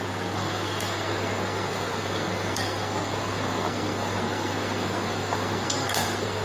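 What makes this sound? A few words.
spoon and bowl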